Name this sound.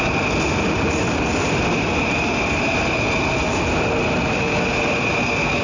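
train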